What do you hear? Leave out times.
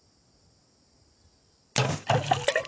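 Hatsan 125 .22 spring-piston air rifle shots at tin cans.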